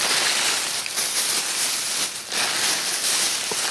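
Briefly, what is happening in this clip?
A thin plastic trash bag and the plastic wrap, bubble wrap and paper packaging inside it rustling and crinkling as a hand digs through the contents, continuous with a few brief lulls.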